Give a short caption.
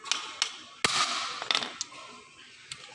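Hammer striking a hand impact driver to break loose a screw in a car alternator's housing.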